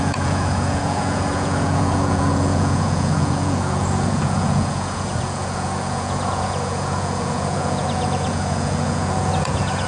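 A steady low engine hum runs throughout, with two sharp clicks, one just after the start and one near the end.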